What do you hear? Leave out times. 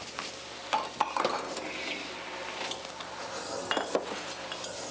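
Clatter and clinks of dishes, utensils and cookware being handled.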